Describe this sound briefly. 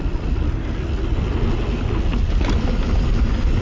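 Fast mountain-bike descent on a 2018 YT Capra AL 27.5: wind buffeting the helmet-mounted camera and the tyres rolling over a dirt trail, with knocks from bumps and landings now and then.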